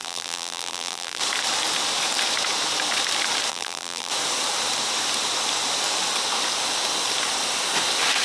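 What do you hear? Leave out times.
Steady outdoor hiss.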